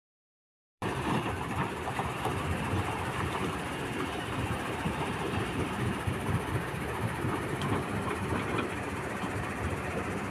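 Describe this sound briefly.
Kobelco SK200-10 hydraulic excavator working a rock pile.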